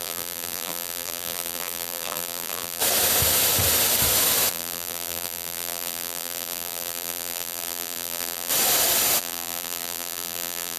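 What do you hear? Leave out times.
Steady hiss and a faint hum from a gantry machine working its nozzle head over a liquid-covered table.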